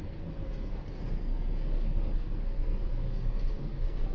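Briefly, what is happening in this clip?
Volvo B9TL double-decker bus under way, heard from the upper deck: a steady diesel engine drone with road noise and scattered short rattles from the body over a bumpy road.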